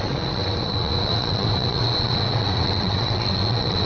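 Crickets trilling steadily at one high pitch, over a faint low background hum.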